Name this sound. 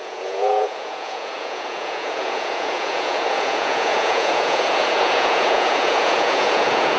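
steam train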